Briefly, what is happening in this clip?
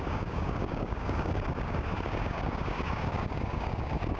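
Steady wind rush and road noise of a motorcycle cruising at highway speed, picked up by a camera mounted on the bike.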